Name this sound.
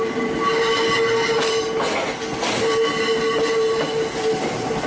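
train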